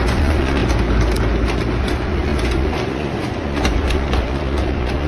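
Model train running on its track: a steady rumble from the locomotive's motor and wheels, with irregular light clicks.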